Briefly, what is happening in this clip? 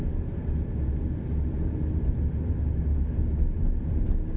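Steady low rumble of an automatic car driving at an even city speed, engine and tyre noise heard from inside the cabin.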